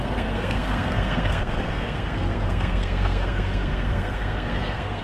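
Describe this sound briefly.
Wind buffeting the microphone outdoors, a steady low rumble, with faint voices talking in the background.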